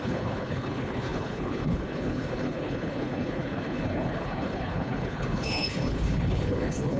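Steady rumbling noise that starts suddenly and cuts off about seven seconds in.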